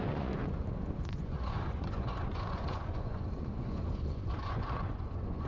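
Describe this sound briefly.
Loud, steady wind buffeting a camera microphone during a fast ski descent, with the hiss of skis running through powder snow.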